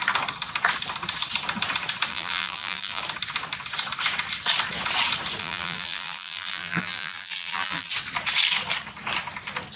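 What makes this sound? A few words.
leaf rustling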